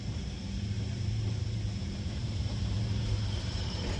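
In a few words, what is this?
diesel train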